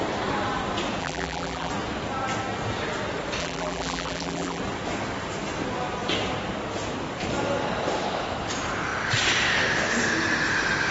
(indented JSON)
{
  "title": "Gaillon, Paris, France - Passage Choiseul, Paris",
  "date": "2016-07-14 18:32:00",
  "description": "Quiet sounds inside the Passage Choiseul, Paris.\nThe occasional sounds of footsteps crossing the arcade.\nThe stores were closed because of the national holiday - Bastille Day.\nZoom H4n",
  "latitude": "48.87",
  "longitude": "2.34",
  "altitude": "50",
  "timezone": "Europe/Paris"
}